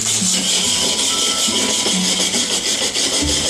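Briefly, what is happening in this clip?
Stiff wire brush scrubbing rust off steel bench straps soaking in vinegar.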